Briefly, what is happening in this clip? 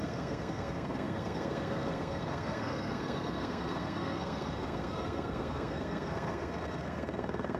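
Helicopter cabin noise in flight: a loud, steady drone of engine and rotor, with a few thin high whines running through it.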